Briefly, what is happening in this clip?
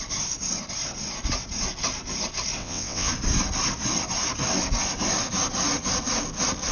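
A stiff hand brush scrubbing rapidly back and forth along a painted wooden window frame, with a few heavier bumps of the tool against the frame.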